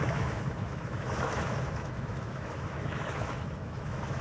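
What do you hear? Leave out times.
Harbour water lapping and wind in gusts on the microphone, over the steady low hum of a boat engine running out on the water.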